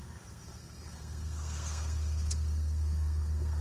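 A steady low hum under a soft wash of noise that dips early on, then swells after about a second and a half and holds, with one faint click in the middle.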